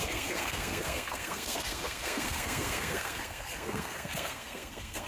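Shallow river water splashing and sloshing as bamboo polo fish traps are plunged down into it and lifted again and again, in quick irregular splashes.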